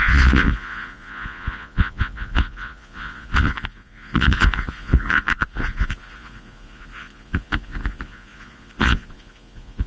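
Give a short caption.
Underwater sound of a GoPro in its waterproof housing on a magnet-fishing rope: irregular knocks and scrapes as the housing bumps against the rope, the magnet and the dock wall, over a steady hiss of water.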